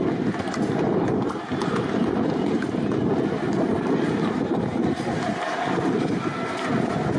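Indistinct murmur of a group of people talking close by, no single voice standing out, with a few scattered sharp clicks.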